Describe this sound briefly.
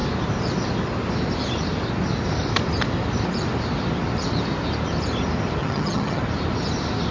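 Small birds chirping over and over over a steady low hum of street noise.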